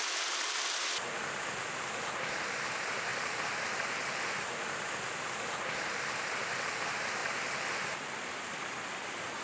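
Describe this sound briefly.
Small waterfall and rocky stream, a steady rush of splashing water.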